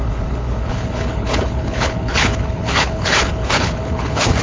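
Rustling and scuffing of a deflated, rolled-up inflatable kayak and its fabric carry bag being handled and pushed into the bag, a couple of swishes a second. A single thump comes about four and a half seconds in.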